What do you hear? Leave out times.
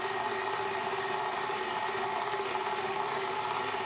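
KitchenAid stand mixer running steadily, its dough hook turning through melted marshmallow and powdered sugar for fondant: an even motor hum with a held tone.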